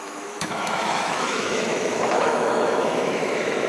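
Handheld gas torch lighter ignited with a sharp click about half a second in, then its flame hisses steadily.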